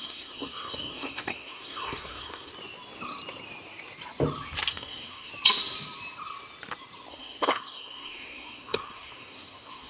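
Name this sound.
birds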